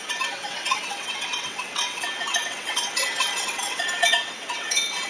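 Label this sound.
goat bell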